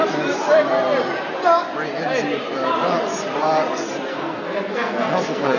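Many people talking at once in a large hall, with overlapping voices forming a steady background chatter.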